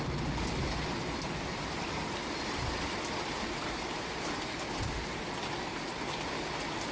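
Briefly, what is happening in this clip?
Rain falling steadily, an even hiss of drops.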